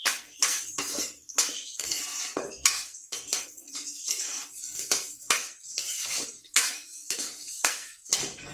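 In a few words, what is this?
spatula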